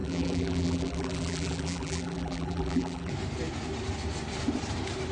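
Car-wash pressure washer running steadily, a motor-driven pump with a level hum under the hiss of spraying water. There is a small click about two and a half seconds in.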